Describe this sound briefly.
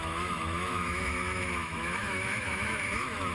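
Racing outboard motor on a stock hydroplane running flat out.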